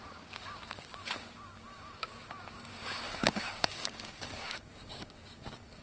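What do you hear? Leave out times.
A fixed-blade knife shaves thin curls off a stick to make feather sticks.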